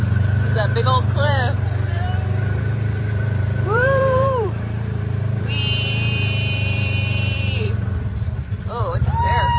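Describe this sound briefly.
Side-by-side UTV engine running steadily.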